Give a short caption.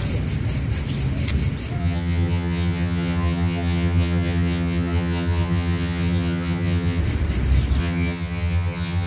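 Insects chirring steadily in a fast, pulsing high trill, with a low rumble underneath.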